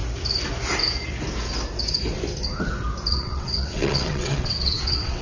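Feeder crickets chirping, short high chirps about twice a second, over a low steady hum.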